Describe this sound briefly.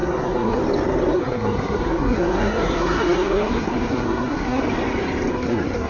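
HG P802 8x8 RC truck's 550 brushed electric motor and geared drivetrain whining as it crawls over rock and dirt.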